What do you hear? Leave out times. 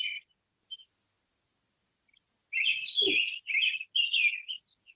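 Songbird singing outdoors.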